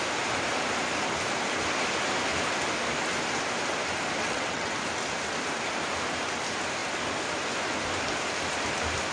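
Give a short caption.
Steady rain falling on paving, puddles and garden plants: a dense, even hiss that holds without let-up.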